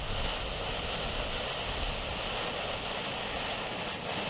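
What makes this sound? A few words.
firework fountain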